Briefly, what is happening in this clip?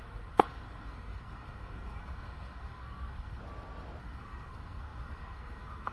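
Tennis rally.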